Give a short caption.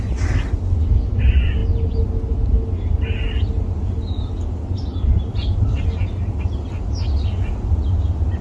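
A crow cawing in short calls now and then, over a steady low rumble.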